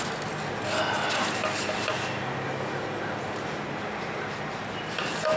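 A few light knocks and clicks from the cut-open sheet-steel muffler of a Honda EU2000i generator being turned over in gloved hands: two about two seconds in and two near the end, the last the loudest.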